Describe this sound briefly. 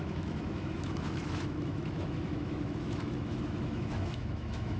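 A motor vehicle's engine running steadily at an even pitch, with a few light clicks or rattles over it.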